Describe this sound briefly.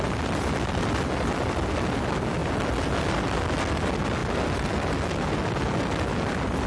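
Steady wind rushing over the microphone while riding along a road, with a vehicle's engine and tyres running underneath.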